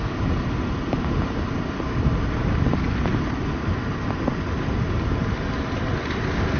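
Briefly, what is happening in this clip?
JetBlue Airbus jet landing in rain.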